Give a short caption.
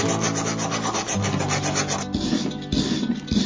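Rust being scraped and scrubbed off the rusty iron body of an antique hand drill, ending with a hand wire brush. Quick, rapid scratching comes first.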